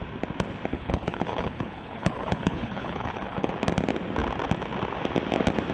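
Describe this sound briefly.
Aerial fireworks display.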